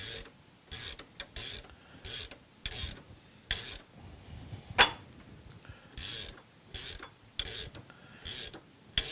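Socket ratchet wrench clicking in short repeated bursts, roughly one every two-thirds of a second, as it turns a threading die onto a 3/16 in steel rod. A single sharper click comes about halfway through.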